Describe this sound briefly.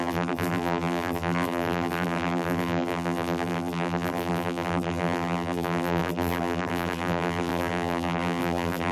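Steady drone inside a semi-truck's cab as it drives: the diesel engine running with tyre noise from the wet pavement.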